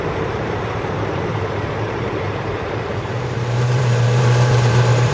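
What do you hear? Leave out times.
Stripe Hog line-removal truck at work.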